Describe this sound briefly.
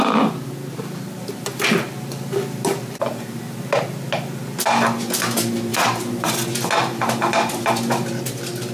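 Thin plastic soda bottle being cut around with a craft knife and handled: scattered crackles, clicks and knocks from the plastic, with a few louder cracks.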